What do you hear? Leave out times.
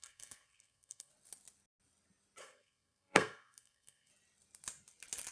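Boiled shrimp being peeled by hand: the shell crackles, tears and snaps in a scattered run of small sharp sounds.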